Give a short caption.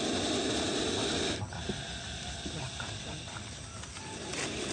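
A cobra with its hood spread hissing in defence: three long hisses.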